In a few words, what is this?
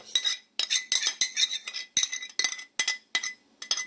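utensil on bowl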